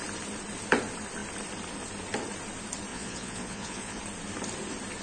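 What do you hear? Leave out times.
Battered eggplant slices (beguni) sizzling steadily as they deep-fry in hot oil in a pan. A few sharp clicks come as the utensil turns them.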